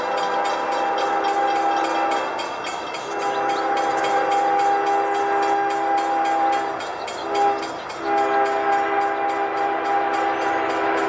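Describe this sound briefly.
CSX freight locomotive's multi-chime horn blowing a series of long blasts.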